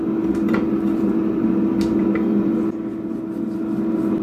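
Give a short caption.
Cosori air fryer preheating, its fan running with a steady hum.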